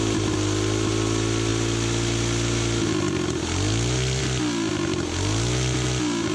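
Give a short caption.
Tillotson 212cc single-cylinder engine with a Tillotson TCT carburetor and no governor, running during carburetor tuning.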